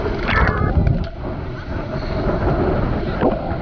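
Wind buffeting the microphone on an open beach, a steady low rumble with surf washing behind it. A short shout or call comes about half a second in.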